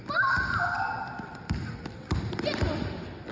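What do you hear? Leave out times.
Basketballs bouncing on a hard gym floor: scattered thuds at irregular intervals, mixed with players' voices and shouts.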